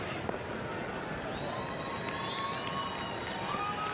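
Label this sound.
cricket bat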